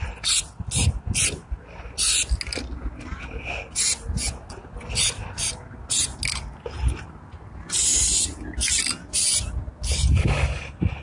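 Aerosol spray-paint can spraying onto a wall in many short, quick spurts with brief pauses between, with a few longer sprays late on.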